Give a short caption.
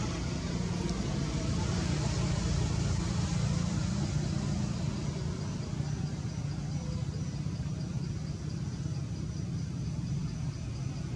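Steady low mechanical rumble with no break.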